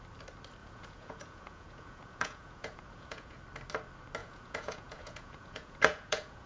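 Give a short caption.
Irregular clicks and light knocks of a screwdriver tightening the screws that fix a ceiling fan blade to its blade arm.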